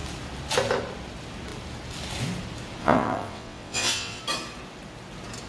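Metal kitchen utensils clanking against a wok and a steel mixing bowl: four sharp knocks, the loudest about two and a half seconds in, over the steady sizzle of a pancake frying in oil.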